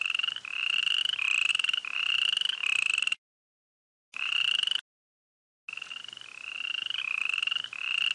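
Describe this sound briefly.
Frog calling.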